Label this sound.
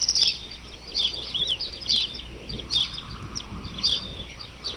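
eagle chick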